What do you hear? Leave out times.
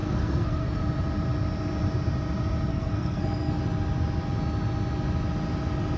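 Helicopter engine and rotor noise heard inside the cabin in flight: a loud, steady low rumble with several constant whining tones over it.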